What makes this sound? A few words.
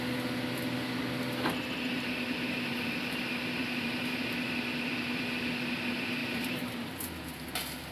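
bulldozer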